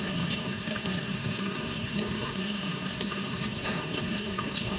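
Kitchen tap running in a thin stream into a stainless steel sink: a steady hiss of water with small splashes and ticks as a kitten paws at the stream. A short pitched note sounds briefly at the very start.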